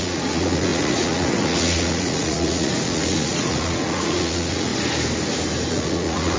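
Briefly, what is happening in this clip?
Steady hissing noise of sewing machinery in a garment workshop.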